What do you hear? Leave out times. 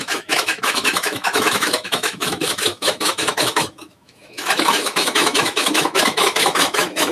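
Hand squeezing and folding a foamy slime mix in a glass bowl: a dense run of wet squishes and crackles.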